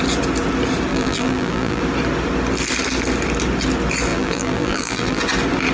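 Crunchy bites into a fried spring roll, then close-mic chewing: sharp crackles of the crisp wrapper about three seconds in, followed by scattered crunching.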